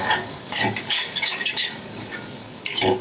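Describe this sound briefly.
Metal spoon stirring and scraping thick spice masala around a hot kadai while it sizzles in oil, the masala being fried down until the oil separates. The spoon scrapes and knocks against the pan at uneven moments.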